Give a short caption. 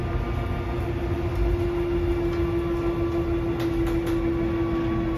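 Travel trailer's electric slide-out motors running steadily with a constant hum as the slide room extends, with a few light clicks.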